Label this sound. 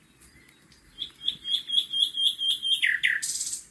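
bird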